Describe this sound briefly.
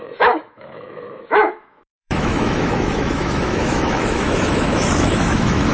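A dog barking: a quick run of short barks.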